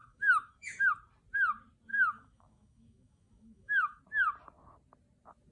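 Chattering lory, a red parrot, giving short whining calls that each slide downward in pitch: five in quick succession, a pause, then two more.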